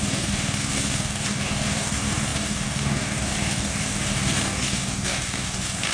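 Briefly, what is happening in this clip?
Riding mower with a front brush cutter, its engine running steadily under load as it cuts and shreds brush and saplings.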